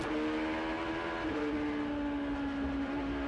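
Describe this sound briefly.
Acura prototype race car's V8 engine heard on board at full throttle, its pitch stepping up and dropping back with each upshift.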